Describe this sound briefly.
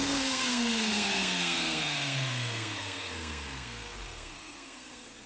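Naturally aspirated DOHC Honda four-cylinder, rear-mounted in an EF Civic hatchback, on a chassis dyno: three quick revs.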